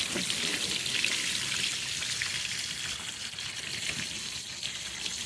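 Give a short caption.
Running water from a hose pouring and splashing onto a butterflied fish and the cleaning table as the fish is rinsed and rubbed by hand, a steady hiss of spray.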